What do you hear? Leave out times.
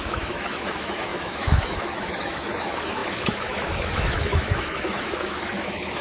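A stream trickling and running steadily over rocks.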